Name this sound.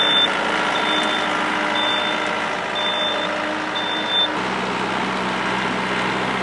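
tractor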